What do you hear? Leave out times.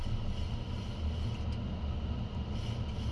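Boeing 737 cockpit noise through the takeoff roll, liftoff and initial climb: jet engines at takeoff power with a deep steady rumble, rushing air and a steady high whine.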